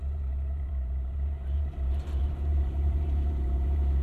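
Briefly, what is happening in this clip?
The sailing clipper's inboard diesel engine running steadily under power.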